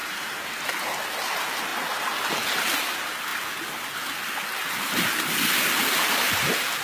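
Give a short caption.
Steady rush of sea waves and wind.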